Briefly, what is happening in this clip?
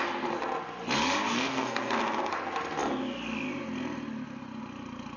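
Audi A4 B8 sedan's engine through an aftermarket Armytrix quad-tip exhaust, idling and revved hard five or so times, each rev rising and falling back to idle.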